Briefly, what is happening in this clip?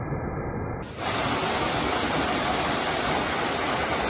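Narrow waterfall cascading down a rock face: a steady rush and hiss of falling water.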